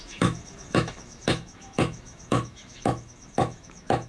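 Hand-held grinding stone striking hard hog plums (amda) on a stone sil slab: sharp, evenly spaced knocks about twice a second, eight strokes in all. The fruit is too hard to cut, so it is being smashed into pieces with the stone.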